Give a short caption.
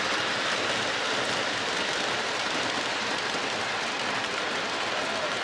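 Model trains running on three-rail O-gauge tinplate track, a steady rolling hiss and rumble from the wheels and motors.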